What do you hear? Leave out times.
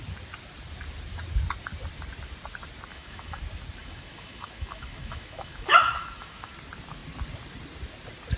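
Groundhog chewing a piece of peach at close range: faint, irregular chewing clicks and smacks.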